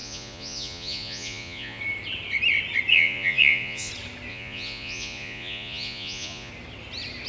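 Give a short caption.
Small birds chirping and twittering in quick, repeated bursts of high calls over a faint steady hum.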